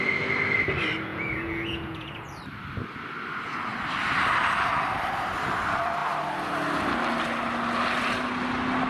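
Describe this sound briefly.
Porsche Cayenne Coupe GTS's 4.0-litre twin-turbo V8, exhausting through particulate filters, driven hard past on a race track.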